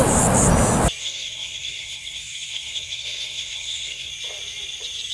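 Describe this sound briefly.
Night insects chirping in a fast pulsing rhythm over a steady rush of noise.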